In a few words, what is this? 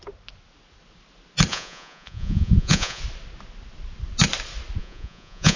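pistol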